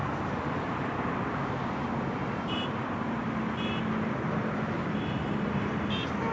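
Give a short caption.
Three 3/4-inch gunmetal geyser jet fountain nozzles running, their foaming water columns falling back into the pool with a steady rushing splash.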